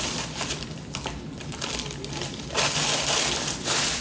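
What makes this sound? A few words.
paper packaging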